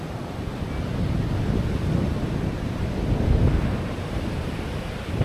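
Surf washing onto the beach, mixed with wind buffeting the microphone in a low, gusty rumble that swells about three and a half seconds in.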